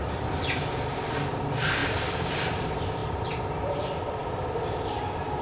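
House sparrows chirping: a few short, separate, downward-sliding chirps. A short rushing noise comes about one and a half seconds in, over a steady hum in the background.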